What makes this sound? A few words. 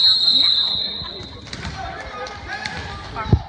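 referee whistle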